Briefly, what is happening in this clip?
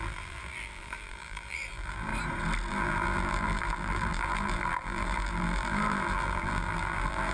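Polaris RZR XP side-by-side's twin-cylinder engine running as it drives a rough dirt trail.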